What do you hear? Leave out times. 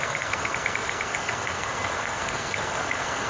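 Spin-the-wheel phone app ticking as its wheel spins.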